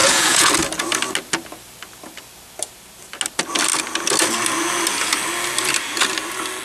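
Clicks and clunks, then a steady mechanical hum with light ticking that fades over a few seconds, as home video equipment starts up.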